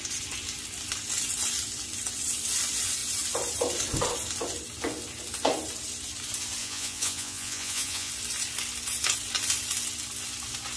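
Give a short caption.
Ribeye steaks sizzling on a hot Blackstone flat-top griddle as they are seared after warming in the oven (reverse sear), with a few clacks of metal tongs on the steel as they are lifted and turned.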